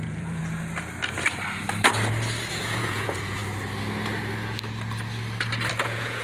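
Skateboard wheels rolling on a concrete skatepark surface, with sharp clacks of the board popping and landing. The loudest crack comes about two seconds in.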